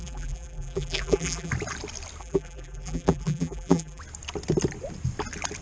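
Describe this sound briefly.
Kayak paddling: the double-bladed paddle dipping and splashing in the water stroke after stroke, with scattered clicks and knocks, over a low steady rumble.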